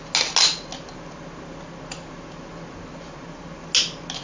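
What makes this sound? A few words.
LED light tube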